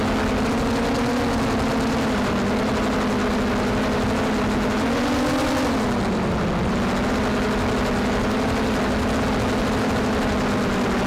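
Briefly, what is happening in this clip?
Electric motor and propellers of a camera drone, heard from on board: a loud, steady buzzing whine.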